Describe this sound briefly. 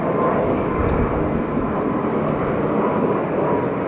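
Boeing 747-400F freighter's four jet engines at takeoff thrust during the takeoff roll: a steady roar with a thin whining tone held through it.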